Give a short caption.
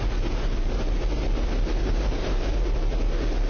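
Strong storm wind buffeting the microphone: a loud, steady rumbling noise with no break.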